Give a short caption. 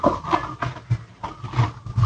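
Silicone spatula stirring thin crepe batter in a plastic bowl: irregular scraping and sloshing strokes, some with brief squeaks, as the batter is mixed until smooth.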